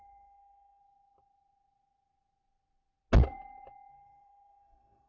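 A shotgun shot about three seconds in, very loud and sharp, followed by a steady ringing tone that lingers for several seconds. The ringing tail of an earlier shot is fading at the start.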